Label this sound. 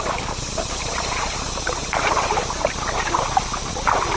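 kayak paddle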